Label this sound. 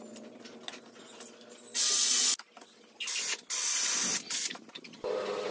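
cordless drill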